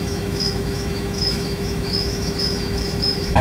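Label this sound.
insect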